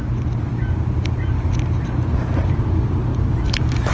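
Steady low outdoor rumble, with a couple of short clicks from a multimeter test probe handled in a solar panel's cable connector, one about a second in and a sharper one near the end.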